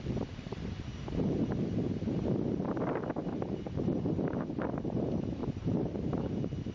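Wind blowing on the camera microphone: a loud, uneven noise that rises and falls, heaviest in the low end.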